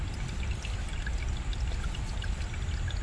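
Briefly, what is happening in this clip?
Shallow stream flowing over rocks.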